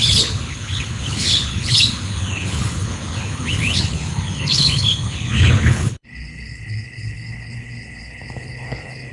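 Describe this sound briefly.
Birds calling repeatedly in short sweeping calls over a low rumble.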